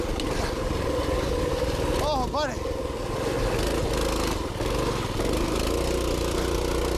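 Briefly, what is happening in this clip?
A mini bike's small engine running under way, its note stepping up and down as the throttle is worked.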